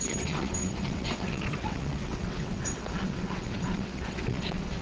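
A dog mouthing and worrying a toy, with a few soft knocks and faint whines, over a steady low hum.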